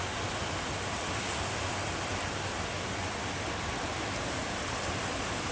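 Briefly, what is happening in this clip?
Rough surf breaking on the shore, a steady rushing noise that swells a little at times.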